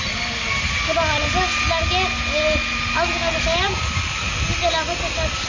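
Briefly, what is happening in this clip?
A young child's high voice performing a long run of quick, short phrases, with a steady high tone running behind it.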